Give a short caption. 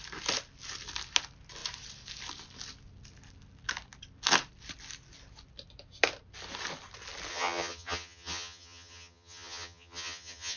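Bubble-wrap packaging being handled and cut open with scissors: crinkling and tearing plastic with scattered sharp clicks.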